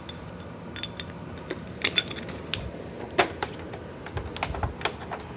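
Light, scattered clicks and taps of a Kirby Avalir 2 upright vacuum's plastic and metal parts being handled during assembly: a handful of short sharp ticks spread over a few seconds.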